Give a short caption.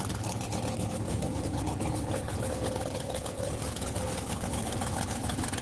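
Mega truck's engine idling steadily.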